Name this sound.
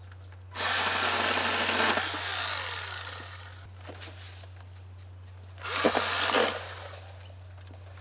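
pole saw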